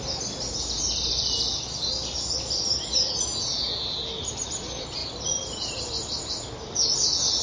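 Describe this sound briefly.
Several birds singing at once, a continuous chorus of overlapping chirps and rapid trills.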